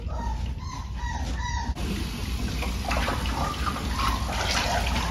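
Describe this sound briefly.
Four-week-old yellow Labrador puppy whimpering in short, repeated high cries during a bath.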